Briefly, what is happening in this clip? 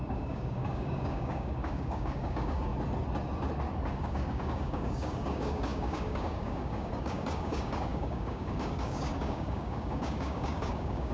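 New York City Subway (4) train running past, a loud steady rumble with wheels clicking over rail joints in a regular rhythm.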